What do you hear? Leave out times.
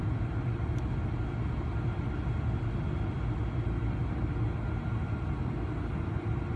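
Boeing 747-400's four engines at takeoff thrust, heard from a cabin seat over the wing.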